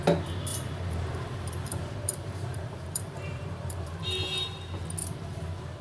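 A wooden spatula stirring a thick, wet rice-and-lentil mixture in a pan, with irregular sharp clicks and knocks as it scrapes and taps against the pan, over a steady low hum.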